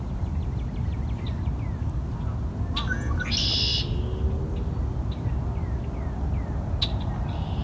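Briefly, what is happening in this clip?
Songbirds singing in a thicket.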